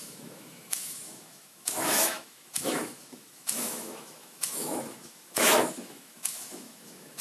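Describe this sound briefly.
Pulsair wand pulsing compressed air into fermenting grape must.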